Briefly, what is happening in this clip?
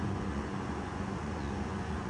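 A motor vehicle engine running steadily at idle, a low even hum.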